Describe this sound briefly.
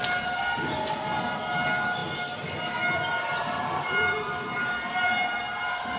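Sports-hall sound of an indoor hockey game: distant voices of players and spectators with a few sharp clicks of sticks on the ball, over a steady background tone.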